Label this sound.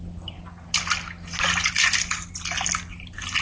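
water splashing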